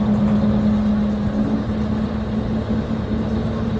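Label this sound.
bus engine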